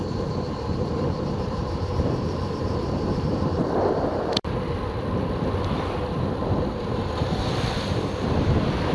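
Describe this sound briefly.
Wind buffeting the microphone of a bicycle-mounted action camera at riding speed, with road noise and a steady faint hum underneath.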